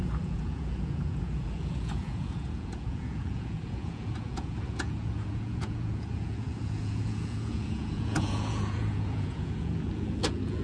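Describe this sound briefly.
Mahindra Bolero's engine idling steadily, with a few light clicks over it.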